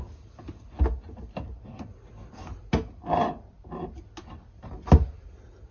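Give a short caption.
Plastic lotion bottles set down and shuffled on a wooden cabinet shelf: a run of knocks and light clatters.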